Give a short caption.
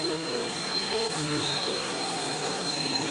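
Bissell bagless upright vacuum cleaner running steadily as it is pushed back and forth over a thick rug.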